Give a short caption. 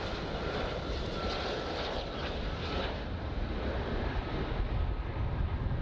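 Boeing 757 jet airliner on final approach.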